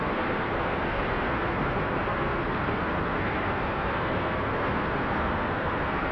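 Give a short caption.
Steady rush of wind and propeller noise from an RC plane's onboard camera in flight, with a faint steady whine from its Turnigy brushless electric motor.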